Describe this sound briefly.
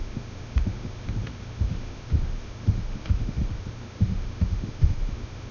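Typing on a computer keyboard.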